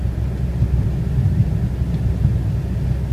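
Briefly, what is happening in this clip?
Steady low rumble of a car driving along a snow-covered road: engine and tyre noise heard from inside the cabin.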